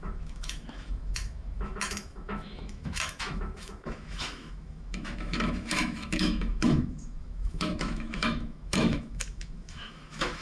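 Irregular clicks, knocks and rubbing of a hydronic zone valve's actuator head being handled and fitted onto its valve body on the heating pipe, with a few sharper knocks in the second half.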